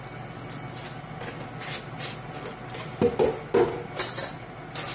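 Soy sauce sizzling and crackling as it hits the hot frying pan around cubes of homemade frozen tofu. There are a few loud knocks about three to four seconds in, then a brief burst of spatter.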